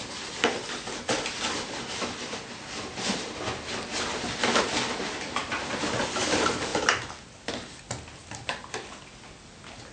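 Empty cardboard rolls rattling and rustling against each other and the sides of a plastic crate as a dog noses through them, searching for hidden treats. Dense clatter for about seven seconds, then only a few scattered knocks.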